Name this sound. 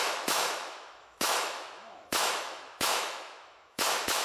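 revolver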